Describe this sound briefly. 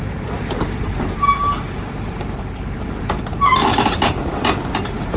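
Diesel engine of a 2001 Kobelco SK250LC excavator idling steadily.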